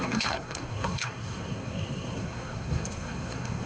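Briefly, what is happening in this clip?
Hand ratchet wrench clicking in quick runs as it turns out the bolts that hold the garden tractor's engine to the frame.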